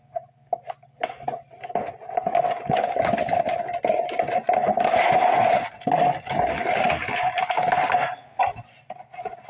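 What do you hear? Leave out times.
Cardboard box and packaging being handled and opened.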